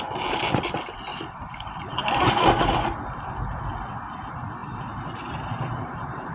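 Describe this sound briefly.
Scale RC rock crawler's electric motor and geared drivetrain whirring in several short bursts as it inches up boulders, with its tyres scraping on the rock.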